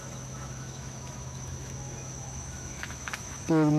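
A steady, high, even insect drone, like crickets, with a low steady hum beneath it. Near the end a man's voice comes in briefly and loudly, falling in pitch.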